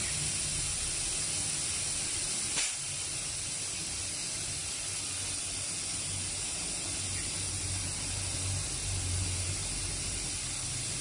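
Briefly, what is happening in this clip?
Air hissing steadily out of the open end of a copper refrigerant line, driven by two refrigerator compressors running together, with the compressors' low hum beneath. This is an output test of the twin compressors, and the flow is judged fairly good.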